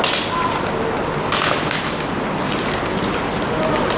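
Zipper on a molded zip-around carry case being pulled open by hand, heard as a few short rasps and handling clicks over a steady hiss.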